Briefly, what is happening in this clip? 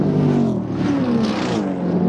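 Several historic racing cars pass one after another at speed. Their engines rev up and drop back repeatedly, the pitch climbing and falling through gear changes.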